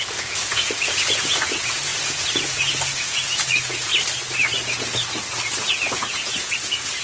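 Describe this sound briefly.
A flock of ducklings peeping without pause, many short high chirps overlapping, over a faint low steady hum.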